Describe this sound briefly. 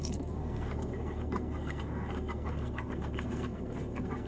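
A person chewing a mouthful of salad with mouth closed.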